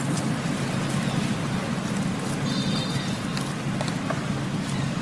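Steady outdoor background noise with scattered faint crackles, and a brief high chirp or squeak a little over two seconds in.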